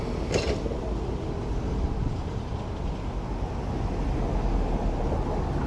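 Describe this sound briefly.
Hong Kong MTR Light Rail trains on the track: a steady rumble of motors and steel wheels on rail as a two-car light rail train runs in past the platform.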